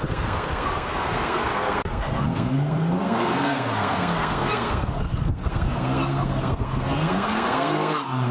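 Sports car engine revving hard, its pitch climbing and then dropping twice as it pulls away.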